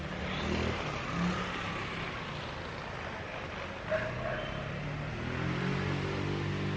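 Street traffic: a motor vehicle's engine running close by over a steady traffic hiss, its low hum growing stronger in the second half.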